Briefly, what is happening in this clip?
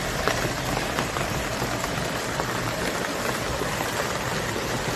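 Steady rain falling on lotus leaves and the pond, with many small drop ticks through it.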